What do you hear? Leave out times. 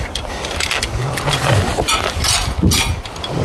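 Metal climbing hardware clicking and knocking against a steel lattice tower as a climber works his way down it, a few sharp clinks scattered over a steady low wind rumble on the microphone.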